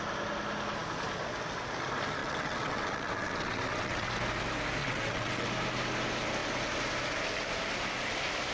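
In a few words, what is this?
truck engine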